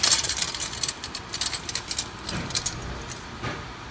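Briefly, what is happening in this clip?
Handling noise from a steel tape measure and a metal gooseneck lighter.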